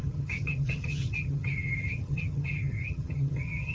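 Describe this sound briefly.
A person softly whistling a tune to herself.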